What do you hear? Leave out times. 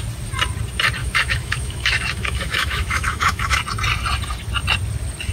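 Bare hand groping in wet mud and shallow water at a mud crab burrow.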